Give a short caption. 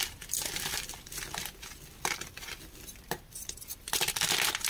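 Lumps of gym chalk crumbled and crushed between bare fingers.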